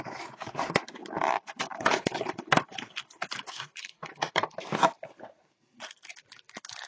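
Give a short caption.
Hands tearing open and handling a small cardboard trading-card box and its packaging: tearing, scraping and crinkling noises in irregular bursts with short pauses between them.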